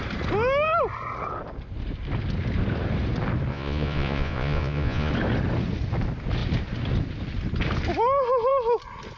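Mountain bike rolling fast down a dirt singletrack, a steady low rumble of tyres and wind on the microphone. Over it a rider whoops: a quick rising yell about a second in and a bouncing "woo-hoo-hoo" near the end.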